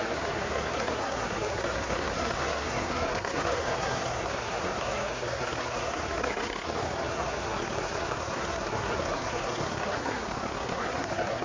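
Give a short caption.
Old tractor engines, among them a Ford and a Massey Ferguson, running at low speed as the tractors drive past one after another.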